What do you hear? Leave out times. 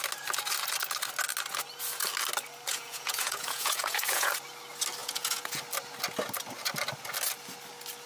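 A new HP OfficeJet Pro 8028 inkjet printer being unpacked: packing material rustles, and the printer's plastic parts give scattered clicks and knocks as they are handled. A faint steady hum runs underneath.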